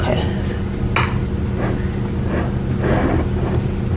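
Marshmallow-coated rice cereal being pressed and spread in a baking dish with a spoon: soft crackling scrapes, with one sharp click about a second in. A steady low hum runs underneath.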